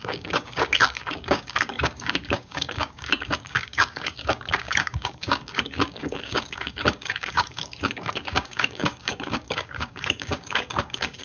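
Close-miked chewing of sea bass: a rapid, irregular stream of mouth clicks and smacks.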